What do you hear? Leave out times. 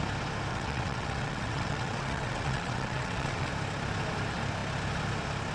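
A heavy farm machine's diesel engine running steadily, with no revving.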